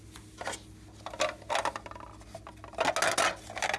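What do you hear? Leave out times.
Glossy glitter slime being peeled and handled over a glass dish, with sticky tearing crackles and clicks of small plastic containers.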